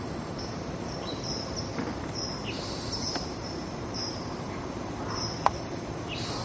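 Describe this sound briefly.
Crickets chirping in a regular rhythm over a steady hiss.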